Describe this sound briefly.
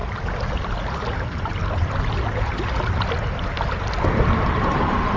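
Shallow creek water flowing and rippling around wading legs, over a low rumble.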